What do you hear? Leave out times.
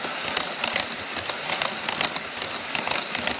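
HO-scale model trains running on KATO Unitrack: a continuous fine rattle and clicking of small metal wheels rolling over the track. An E5 series shinkansen model and a train of Taki 43000 tank cars pass.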